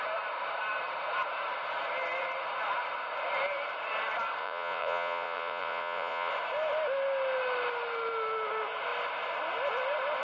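CB radio receiver hissing with steady static from its speaker, cut off sharply below and above like a radio channel. A faint wavering whistle drifts slowly down in pitch about seven seconds in.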